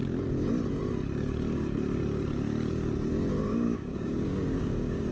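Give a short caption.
Yamaha YZ250X two-stroke dirt bike engine running close up, heard from on the bike as it is ridden along a dirt trail, its revs wavering slightly.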